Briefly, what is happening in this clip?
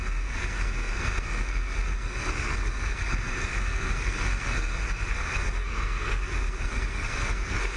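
Motorcycle cruising steadily at highway speed, its engine and road noise mixed with a steady rush of wind over the bike-mounted microphone.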